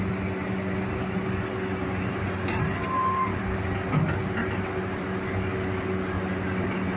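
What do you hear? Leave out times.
Diesel engine of a Lonking CDM6365 crawler excavator running steadily at an unchanging speed, back in operation after standing unused for many years.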